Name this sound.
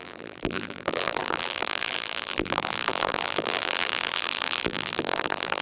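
fireworks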